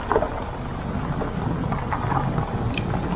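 Kia K3 rolling slowly over an unpaved gravel lane: a steady low rumble with scattered crunches and knocks from the tyres on loose stones.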